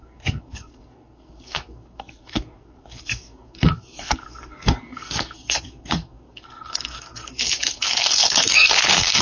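Baseball trading cards being flicked through one at a time, each card giving a short sharp snap, about one or two a second. Near the end a foil card-pack wrapper crinkles and tears as the next pack is opened.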